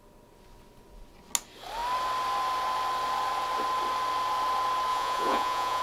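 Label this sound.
pump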